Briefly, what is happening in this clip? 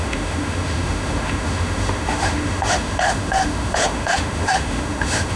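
Eating sounds at a table.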